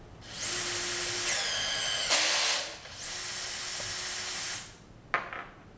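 Cordless brushless rivet nut tool's motor running with a high steady whine, which falls in pitch as it loads up and ends in a short harsh burst. It then runs again for about a second and a half as it automatically reverses, as when an M8 rivet nut is spun onto the mandrel and back off. A sharp click comes near the end.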